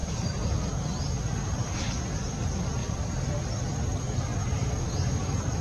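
Forest ambience: a steady high-pitched insect drone over a constant low rumble, with a few short high chirps scattered through.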